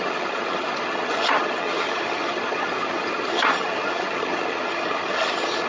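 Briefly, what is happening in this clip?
Large kitchen knife chopping through peeled raw potatoes onto a cutting board.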